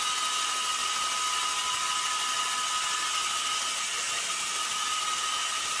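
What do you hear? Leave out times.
Horizontal band sawmill running: a steady machine whine over an even high hiss.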